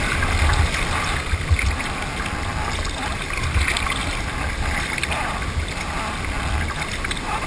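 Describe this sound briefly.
Kayak paddling on calm water: paddle blades dipping and splashing in an uneven rhythm, with low thumps scattered through.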